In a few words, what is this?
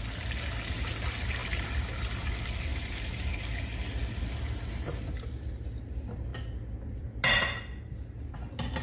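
faucet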